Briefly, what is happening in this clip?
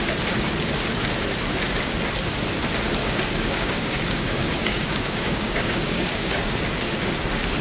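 Steady rain falling, an even hiss with a few sharper drop ticks here and there.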